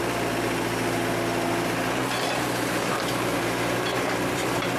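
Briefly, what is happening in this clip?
Komatsu PC40-7 mini excavator's diesel engine running steadily, with wood cracking and debris clattering as its rake attachment tears into the house's framing.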